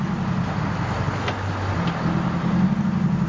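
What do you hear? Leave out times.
Sportfishing boat's inboard engine running steadily at low speed, a deep even drone that swells and eases slightly, with a few sharp clicks.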